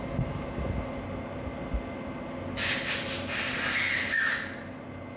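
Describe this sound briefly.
Laser marking machine and its fume extraction running during engraving of a stainless steel knife blade, with a steady hum.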